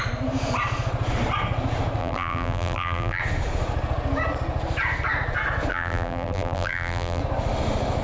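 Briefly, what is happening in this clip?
Yamaha XMAX 300 scooter's single-cylinder engine idling steadily, with a dog barking repeatedly over it.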